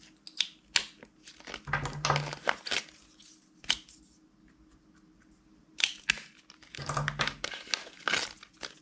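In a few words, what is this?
slime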